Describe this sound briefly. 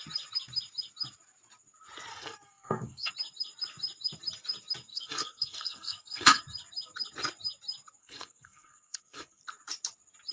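Close-up eating sounds of a man eating dal and rice by hand from a steel plate: wet chewing and lip smacks, with fingers scraping the plate.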